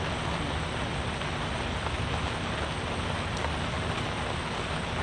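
Steady rain falling on a canopy tent, an even hiss with no break.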